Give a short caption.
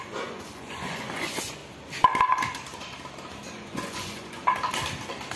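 Empty plastic bottle knocking and clattering against a hard floor as a puppy carries, drops and chews it.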